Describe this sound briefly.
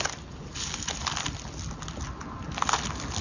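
Plastic cling wrap crinkling as cling-film-wrapped filled bread sandwiches are picked up and handled.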